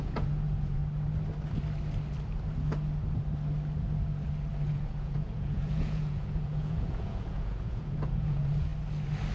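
Sailboat underway at sea: wind buffeting the microphone and water washing along the hull, over a steady low hum.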